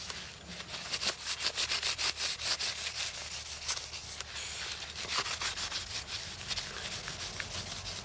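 White pad wiped back and forth across a Commodore 64 keyboard circuit board in a run of quick, scratchy rubbing strokes, gently cleaning dirt off the traces and carbon contact pads.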